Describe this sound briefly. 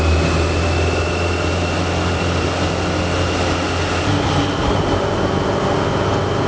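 BMW K1100LT's inline four-cylinder engine and wind noise heard from the rider's seat while riding.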